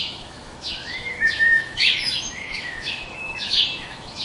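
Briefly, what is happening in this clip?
Wild birds calling in quick succession.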